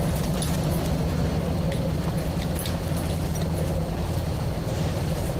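A dog's collar tags and leash hardware jingling faintly a few times as the dog moves, over a steady low hum.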